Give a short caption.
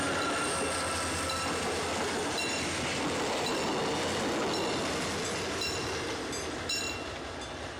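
Railroad crossing warning bell dinging in a steady, even rhythm while a train approaches with a building rumble.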